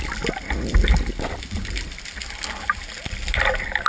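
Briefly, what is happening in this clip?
Sea water sloshing and gurgling around a camera held at the surface.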